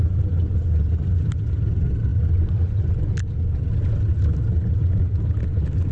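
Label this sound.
boat engine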